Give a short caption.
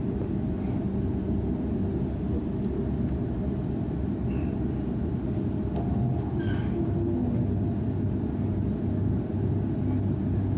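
Inside a Sydney Trains Waratah A-set electric train pulling out of a station.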